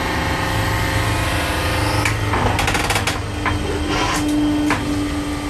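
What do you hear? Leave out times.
A hydraulic press's pump motor runs steadily under load as the press crushes a large wax candle. Scattered sharp cracks and snaps come from the wax breaking apart.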